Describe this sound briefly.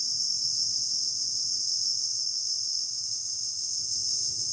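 Steady, high-pitched chorus of insects, continuous and unvarying, with a faint low hum beneath it.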